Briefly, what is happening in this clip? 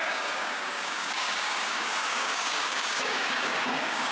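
Ice hockey play in an indoor rink: puck and sticks knocking and thudding against the boards, with players' voices calling out.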